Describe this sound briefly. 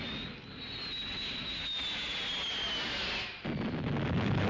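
Jet aircraft roaring in overhead, its high whine sliding down in pitch.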